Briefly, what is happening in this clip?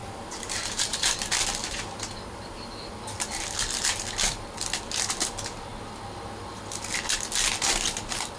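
Trading card packs being opened by hand.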